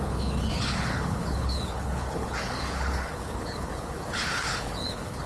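Harsh bird calls, about four, spaced a second or two apart, with faint short high chirps from small birds between them.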